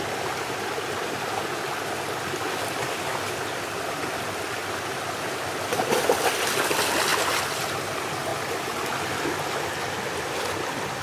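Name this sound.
stream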